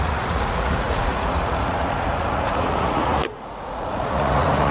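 Steady wind and road noise from a road bike rolling on wet pavement, with passing car traffic. A single sharp click comes just under three and a half seconds in, after which the noise drops suddenly and then slowly builds again.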